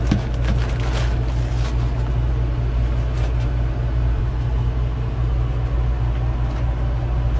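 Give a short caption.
Steady low drone of a boat's engine running, heard inside the head compartment.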